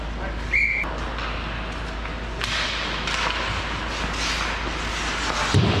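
Hockey game play in a rink over a steady low hum: one brief high whistle blast about half a second in, then scraping and clatter of play, and a heavy thud near the end.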